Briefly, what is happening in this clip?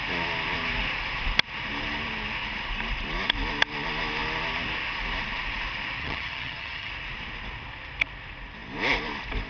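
Dirt bike engine revving up and down on a rough woodland trail, with wind rushing over the helmet camera and a few sharp knocks from the bumps.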